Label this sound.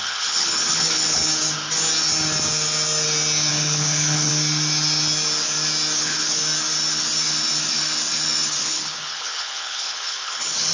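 angle grinder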